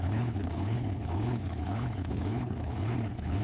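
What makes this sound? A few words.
dragster engine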